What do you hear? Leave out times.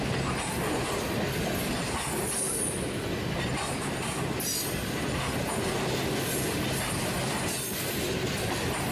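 Tank cars of a freight train rolling past on the rails: a steady rumble and clatter of steel wheels on the track.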